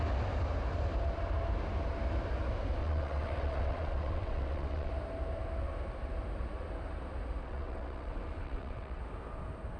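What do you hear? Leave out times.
Jet airliner engines running loud, a steady whine over a deep rumble.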